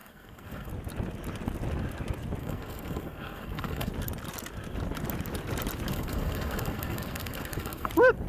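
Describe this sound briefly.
Nukeproof Scalp downhill mountain bike running fast down a rocky trail: tyres rolling over loose stones and the bike rattling, mixed with wind rush on a chest-mounted camera microphone.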